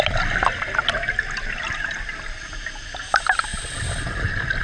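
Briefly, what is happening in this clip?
Scuba regulator breathing underwater.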